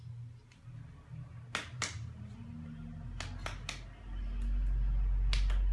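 Sharp slaps of hands striking together, a pair, then three quick ones, then another pair near the end, over a faint steady hum. A deep low rumble starts about four seconds in and is the loudest sound.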